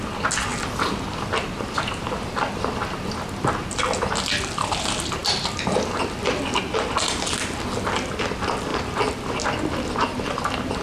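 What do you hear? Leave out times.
Close-miked eating of ayam geprek, smashed fried chicken in chilli sambal, with rice: wet chewing and lip-smacking with a steady scatter of irregular clicks and snaps as the chicken is bitten and chewed.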